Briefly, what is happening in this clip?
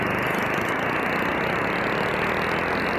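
Motorcycle engine running steadily while riding, mixed with wind rush over the microphone.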